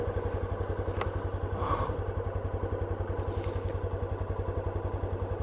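Motorcycle engine running at low, steady revs with an even, rapid pulsing beat, and a few faint clicks over it.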